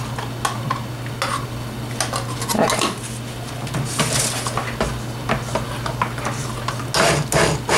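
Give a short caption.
Irregular scraping and tapping against a ceramic crock pot as oatmeal gel is scraped out of a glass measuring cup and stirred into raw soap batter, in short clusters of clicks with pauses between.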